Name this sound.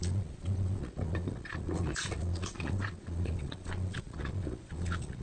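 chewing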